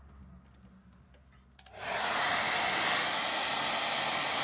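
Turbo Power 2200 hair dryer switched on about two seconds in, then blowing steadily, drying wet watercolour paint on paper.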